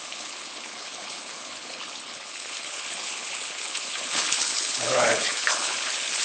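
Chicken thigh pieces sizzling as they fry in hot rendered chicken fat in a wok, a steady hiss that grows louder in the second half. A spatula stirs the chicken near the end.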